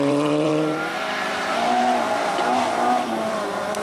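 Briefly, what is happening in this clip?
Rally cars at full throttle on gravel stages, one after another, beginning with a Mitsubishi Lancer Evolution. Engine pitch climbs high through the gears and drops when the driver lifts, over the hiss of tyres on loose gravel.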